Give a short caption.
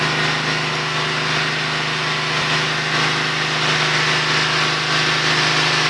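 An engine running steadily: a constant drone with a hiss over it.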